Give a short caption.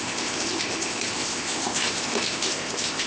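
Spatula stirring a thick spinach-and-oats idli batter with curd in a glass bowl: a soft, steady wet crackle with a few light taps of the spatula against the glass.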